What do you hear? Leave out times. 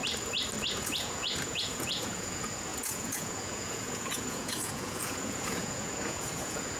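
Forest ambience. A bird gives a rapid run of about seventeen short, high, evenly spaced notes that fade away, over a steady high-pitched insect drone. Scattered light clicks and rustles follow.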